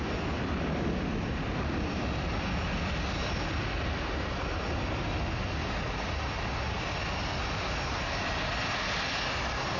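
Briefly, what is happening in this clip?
Jet airliner's twin rear-mounted engines at takeoff power: a loud, continuous rushing roar.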